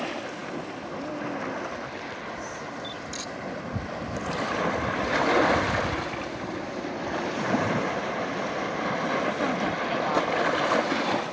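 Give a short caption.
Small surf washing up a sand beach.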